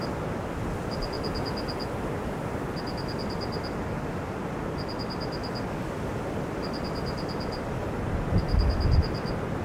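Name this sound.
wind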